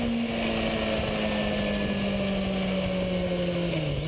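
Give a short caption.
Onboard race motorcycle engine slowing down.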